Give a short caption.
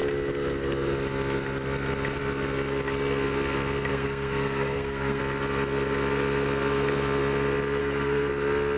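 A Dafra Zig 100cc scooter's engine running while riding.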